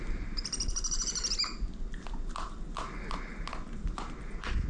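Pet owl eating a mouse: a short, high, rapidly pulsed chittering call about half a second in, then a string of sharp clicks, roughly two a second, as it eats.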